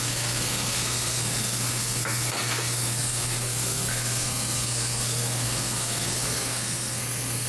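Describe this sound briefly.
Steady hiss over a low hum, with a few light clicks of metal microsurgical instruments.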